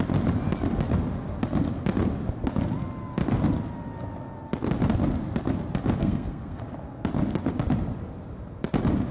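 Aerial firework shells bursting in quick succession, with sharp bangs every half second to a second, several coming in tight clusters. A dense rumbling echo fills the gaps between them.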